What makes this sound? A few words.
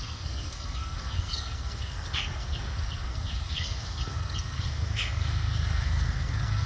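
birds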